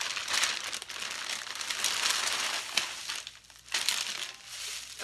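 Clear plastic wig bag crinkling as it is pulled open and the wig is worked out of it. The rustle runs dense for about four seconds, breaks briefly, then picks up again. A short exclamation is heard near the end.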